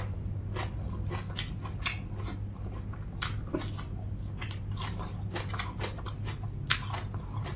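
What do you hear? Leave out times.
Close-miked mukbang eating: a person chewing and biting pounded long-bean salad and raw vegetables eaten by hand, with many quick, irregular crunches and mouth clicks over a steady low hum.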